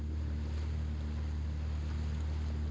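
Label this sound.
personal watercraft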